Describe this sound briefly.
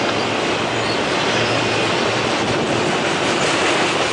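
A freight train of enclosed autorack cars rolling past: the steady noise of steel wheels running on the rails.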